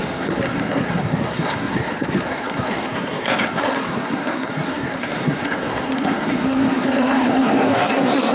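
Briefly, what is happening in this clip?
Bicycle riding sounds, with wind buffeting the microphone and scattered rattles and clicks.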